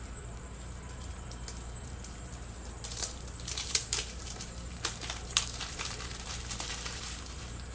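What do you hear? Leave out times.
Trading cards and plastic top loaders being handled on a desk.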